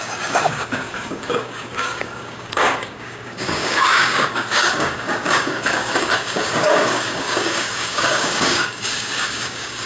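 Cardboard packaging of a camera box being handled, with a sharp knock about three seconds in. Then a stretch of rustling and crinkling from the plastic bag wrapped around the camera body as it is lifted out.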